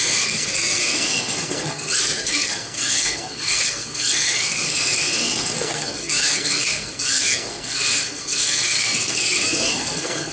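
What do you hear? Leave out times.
Mini-Z 1/28-scale RC car with a stock brushed motor and 6-tooth pinion running laps. It makes a high motor and gear whine that rises and falls in pitch with the throttle, over a steady hiss, with frequent short dips.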